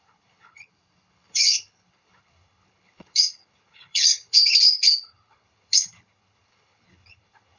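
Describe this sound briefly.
Lovebirds chirping in repeated shrill bursts, some single sharp calls and some longer chattering runs, with short quiet gaps between them.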